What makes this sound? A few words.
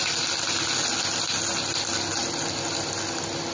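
sizzling oil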